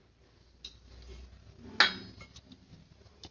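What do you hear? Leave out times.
A few faint clinks and taps against a stainless steel mixing bowl as flour and oil are mixed in it by hand.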